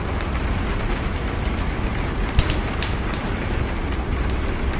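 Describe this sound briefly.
Logs burning in a wood stove, crackling with irregular sharp pops, over steady rain on a window and a low rumble.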